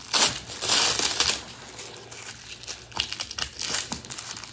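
Clear plastic wrapping crinkling and crackling as it is pulled off a leather bag strap, loudest in the first second and a half, then softer crinkles.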